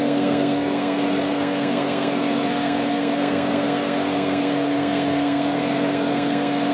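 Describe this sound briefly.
Pressure washer running steadily: a constant motor hum under the hiss of the water jet spraying onto a soaked rug.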